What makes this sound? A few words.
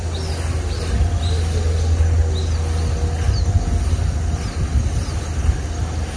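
microphone rumble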